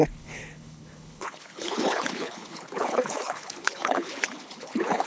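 Water splashing and sloshing around a kayak as it is paddled across a lake, in uneven surges.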